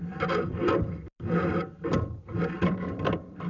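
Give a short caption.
Sewer inspection camera's push cable being pulled back through the line, with continuous irregular scraping, rubbing and rattling clicks.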